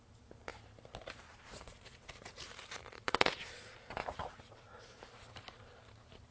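Pages of a picture book being handled and turned: faint paper rustling and crinkling, loudest about halfway through.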